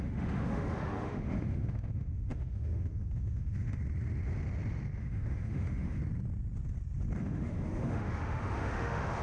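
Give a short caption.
Freefall wind buffeting the skydiving camera's microphone.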